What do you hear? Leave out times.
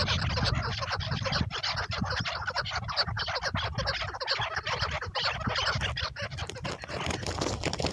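Chukar partridges calling.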